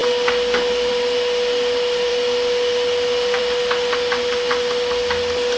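A steady hum held on one pitch, with faint light clicks and taps as a table saw's fence and a board are handled. Two sharper knocks come near the end.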